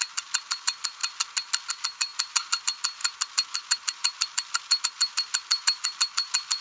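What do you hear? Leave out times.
Mechanical wristwatch with a Miyota automatic movement ticking steadily.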